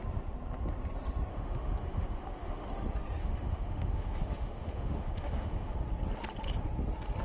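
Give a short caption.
Wind buffeting the microphone and fat tyres rumbling over asphalt and gravel while riding a DYU FF500 fat-tire electric bike, with a faint steady whine underneath.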